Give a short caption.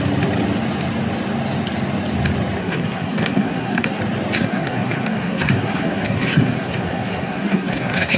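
Scattered small clicks and rustles of hands working a cable and a plastic cable tie against the sheet-metal chassis of a car radio head unit.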